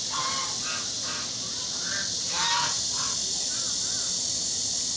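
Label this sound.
goose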